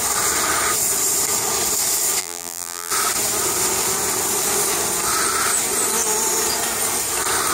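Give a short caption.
Honeybees buzzing at the hive entrance.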